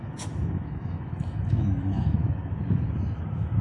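A domestic cat meowing: a faint short meow about halfway through, then a loud meow beginning right at the end. A steady low rumble runs underneath, with two sharp clicks in the first second and a half.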